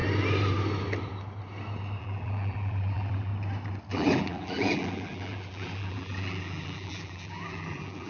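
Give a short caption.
Electric RC rock crawler's motor and geared drivetrain whining.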